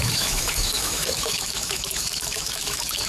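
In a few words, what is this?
soap bubbles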